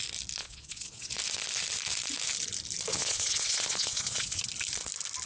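Water poured from a plastic bottle onto the burnt, melted plastic housing of an electric leaf blower, crackling and hissing as the smouldering embers are doused.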